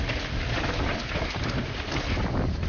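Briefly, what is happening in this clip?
Mountain bike riding fast down a dirt trail, heard from a camera mounted on the bike: loud wind rush on the microphone with tyre noise and the frequent rattle and knocks of the bike over the bumps.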